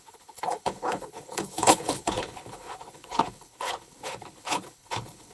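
Handling noise from a flexible corrugated plastic drain hose and its fittings being worked onto a sink drain: a string of irregular clicks and knocks against the plywood cabinet, with plastic rubbing in between.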